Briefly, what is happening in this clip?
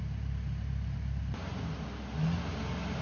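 Pistachio harvester's engine running close by, its pitch rising and falling as it revs.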